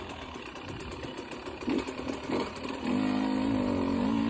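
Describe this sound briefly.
2022 KTM 300 XC's single-cylinder two-stroke engine being ridden along a wooded dirt-bike trail, heard close up from a phone mounted on the handlebars. The revs rise and fall again and again as the throttle is opened and closed.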